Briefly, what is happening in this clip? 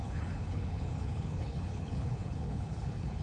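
Tufted titmouse singing.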